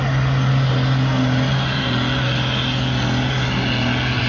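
Pickup truck engine running at high revs, loud and nearly steady in pitch, with a slight dip about two seconds in.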